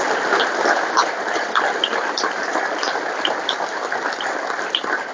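Audience applauding, a spatter of separate claps that slowly dies away.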